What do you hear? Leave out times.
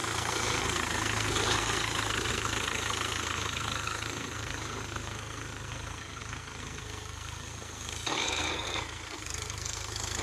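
Mahindra 475 DI tractor's diesel engine running steadily as the tractor drives over a heap of straw.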